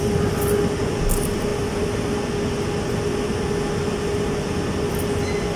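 Steady room hum from ventilation or air conditioning, with a few faint light clicks as long thin metal laparoscopic instruments are handled over a plastic tray.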